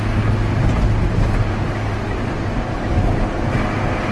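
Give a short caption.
Proton Inspira's 1.8-litre 4B10 MIVEC inline-four through an aftermarket Supercircuit exhaust, heard from inside the cabin on a manual-gearbox drive.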